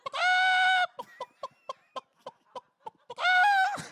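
A man imitating a hen: a steady run of short clucks, about four a second, broken twice by a long drawn-out squawk. Laughter from the listeners comes in near the end.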